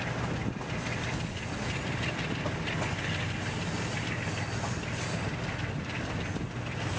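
Excursion train rolling along the track, heard from aboard a passenger car: a steady rumble and rattle of wheels on rail over a low, even drone.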